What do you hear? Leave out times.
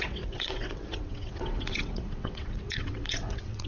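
Close-up eating sounds of a person eating chicken curry and rice by hand: biting meat off chicken drumsticks and chewing, with many quick sharp mouth clicks and smacks throughout.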